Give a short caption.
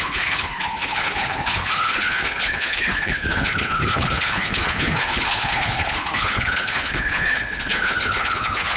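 Emergency vehicle siren wailing.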